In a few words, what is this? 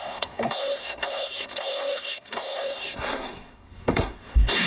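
router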